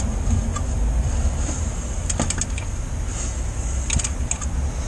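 Mini Cooper S engine being turned over slowly by hand with the oil pan off: small groups of sharp metallic clicks, three or four at a time, from the wrench and the turning crankshaft, with one heavier knock-like click about two and a half seconds in.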